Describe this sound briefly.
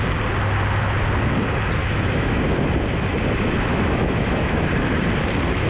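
Wind rushing over the microphone with tyre and road noise from an electric scooter riding at speed, a steady rushing noise.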